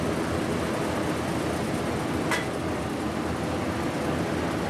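A steady machine drone, with one sharp click about two and a half seconds in.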